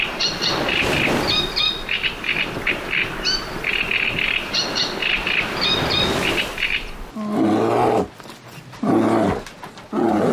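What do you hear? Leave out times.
Gulls calling over the wash of surf.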